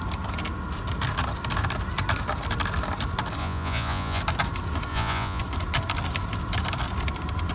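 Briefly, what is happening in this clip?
A cat's claws scratching and picking at a cat tree, a rapid, irregular run of small clicks and scratches, over a faint steady hum.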